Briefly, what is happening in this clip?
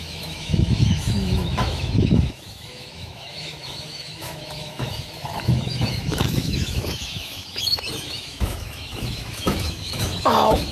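Rustling and knocks from a phone being handled and moved around.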